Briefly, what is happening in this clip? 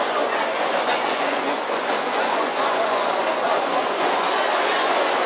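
Busy city street traffic with buses stopping and passing, and a high squeal over it, such as bus brakes.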